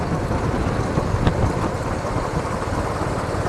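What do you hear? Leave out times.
Go-kart's small petrol engine running under the driver at speed, heard from on board. Its note rises and falls as the kart accelerates and slows through the track.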